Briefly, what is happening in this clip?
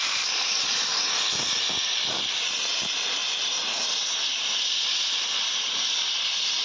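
Oxy-fuel gas cutting torch cutting through an iron ingot, its cutting-oxygen jet giving a loud, steady hiss.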